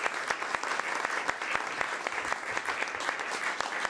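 A roomful of people applauding, many hands clapping steadily after a speech.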